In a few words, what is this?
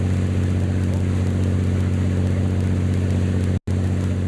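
boat engine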